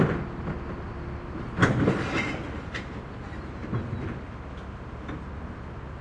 VEHMisc recycling truck collecting recyclables tk SASSMKH8020
A truck arrives to pick up the garbage/recycling. It empties the bins and then drives away.
Microphones: Sennheiser MKH 8020 in SASS
Recorder: Sound Devices 702t